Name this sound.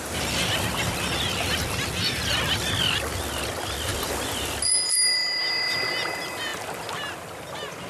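bicycle bell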